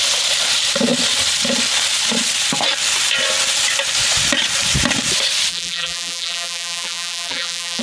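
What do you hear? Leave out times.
Sliced onions, tomatoes and green chillies sizzling as they fry in hot oil in a large aluminium pot, with a metal spatula scraping and knocking against the pot as they are stirred.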